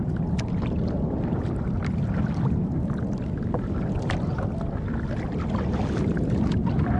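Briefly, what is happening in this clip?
Water lapping and splashing against the nose of an inflatable SUP board, with wind buffeting the microphone as a steady low rumble and small drips and splashes ticking now and then.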